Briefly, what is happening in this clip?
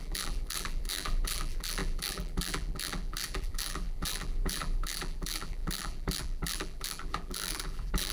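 Ratcheting screwdriver clicking in quick, even strokes while driving screws into a mini PC's bottom cover.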